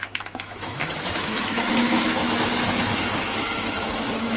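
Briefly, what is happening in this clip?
Model railway train, a small Terrier tank locomotive with goods wagons, running on the track: irregular light clicks of the wheels over the rail joints.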